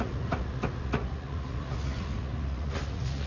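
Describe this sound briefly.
Cleaver chopping pork on a chopping block.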